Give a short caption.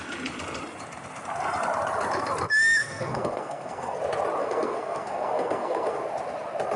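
Miniature-railway steam locomotive and its passenger cars running past close by.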